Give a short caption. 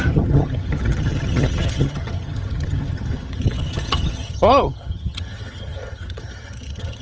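Ghost Riot mountain bike riding fast down a dirt forest trail: loud wind rush on the microphone mixed with tyres rolling over the dirt.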